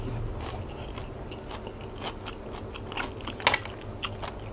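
A woman chewing a mouthful of silkworm-pupa salad with green mango, close to a clip-on microphone: soft, wet chewing with scattered crunchy clicks, the sharpest a little past halfway.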